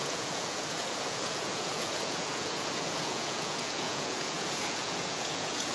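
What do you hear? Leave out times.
Steady rushing of a fast-flowing river running over a rocky bed.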